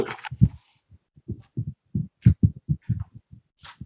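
Soft, irregular low knocks and taps on a wooden conference table, about fifteen in two and a half seconds starting about a second in, from a pen writing and hands working papers.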